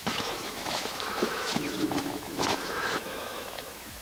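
Footsteps and rustling in dry grass and brush, with a few sharp snaps or clicks.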